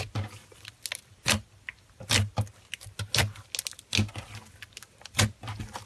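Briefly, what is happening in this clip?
Hands squeezing and kneading fluffy slime, giving a fast, irregular run of sharp clicks and pops as pockets of air are pressed out of it.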